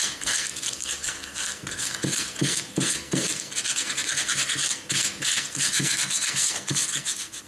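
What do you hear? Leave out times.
Hand-sanding a carved limewood face with abrasive paper: quick, short scratchy strokes on the wood.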